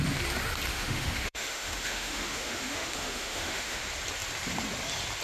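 Steady rain falling, with scattered drops ticking on a nearby surface. The sound cuts out for an instant about a second in.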